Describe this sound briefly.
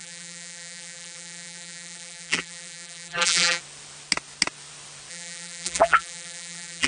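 Computer mouse clicks, scattered singly and in quick pairs, over a faint steady hum.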